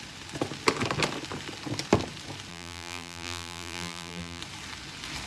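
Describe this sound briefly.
Rice, onions and spices sizzling in a hot pan while being stirred with a plastic spatula.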